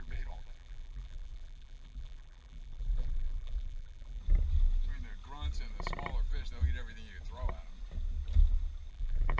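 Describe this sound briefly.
Gusty wind buffeting the microphone.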